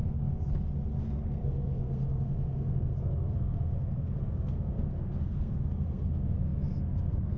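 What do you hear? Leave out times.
Bus driving, its engine and road noise making a steady low rumble.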